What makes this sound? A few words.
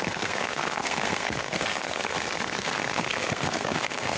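rain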